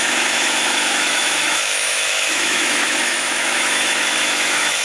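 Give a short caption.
DeWalt FlexVolt cordless reciprocating saw with a pruning blade running and cutting through a wooden branch.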